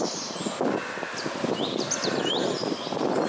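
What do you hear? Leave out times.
Woodland birdsong over a steady rush of running water.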